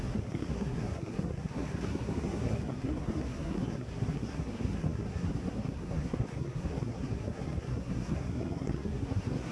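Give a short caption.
Steady rushing wind buffeting the microphone, with the road noise of a vehicle driving at highway speed underneath.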